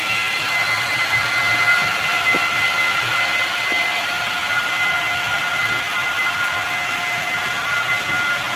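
Model electric locomotive, an SBB Cargo BR 193 Vectron, running on the layout's track hauling freight wagons. Its steady motor whine sits over an even hiss of wheel and running noise, with a few light clicks.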